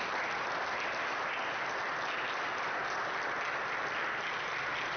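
Congregation applauding: steady clapping from many people.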